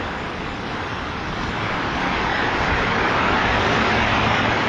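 Minivan driving past on the road: tyre and road noise swelling steadily as it comes near, loudest in the second half.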